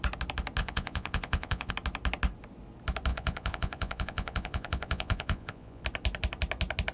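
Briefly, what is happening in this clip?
Linear mechanical keyboard switches under clear plastic keycaps, pressed rapidly so they clack as they bottom out and spring back. The switches are a Gateron Milky Yellow and KTT Mint, Kang White, Strawberry, Red Wine, Grapefruit, Peach and Sea Salt.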